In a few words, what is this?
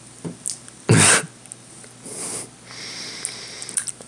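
breathing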